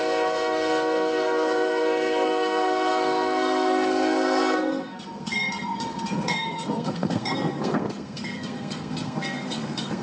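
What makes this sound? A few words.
freight train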